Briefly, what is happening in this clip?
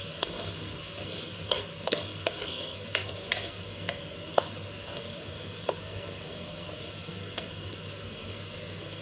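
Wooden spatula tapping and scraping in a non-stick wok as garlic cloves fry in a little oil with a faint sizzle, the garlic starting to brown.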